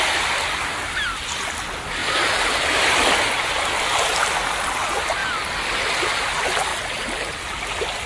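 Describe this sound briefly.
Ocean surf: waves washing onto a shore.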